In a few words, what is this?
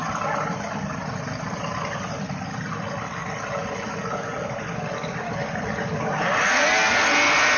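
outboard motor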